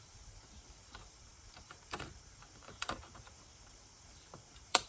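Soft scattered clicks and taps of fingers handling a plastic-covered game card over a ring binder: a few small clicks about two and three seconds in, and one sharper click near the end.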